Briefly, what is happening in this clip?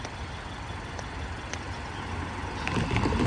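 Motor vehicles passing by.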